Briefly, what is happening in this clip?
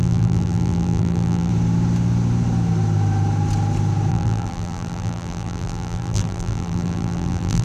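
Inside a car driving at low speed: engine and road noise, with the low-speed noise that the owner suspects is a bad wheel bearing.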